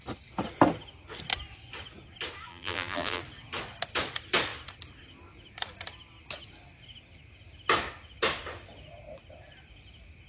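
Irregular knocks and splashes from a fisherman working a long pole and net over the side of a wooden canoe on the river.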